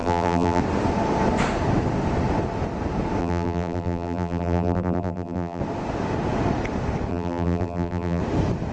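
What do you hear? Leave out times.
Passenger train rolling slowly through a station, heard from inside a coach with the door open: a steady rumble of wheels on rails.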